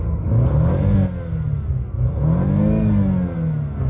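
An engine revving up and dropping back twice, with a sharp click near the end.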